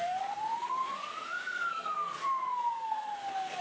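Police siren wailing, its pitch rising for nearly two seconds and then falling slowly.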